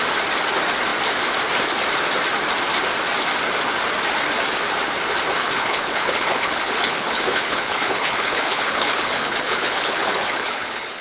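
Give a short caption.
Steady rain falling on leaves and foliage.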